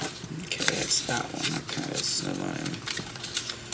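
Paper pages of a small guidebook being turned, giving light clicks and rustles, with a quiet indistinct voice murmuring over them.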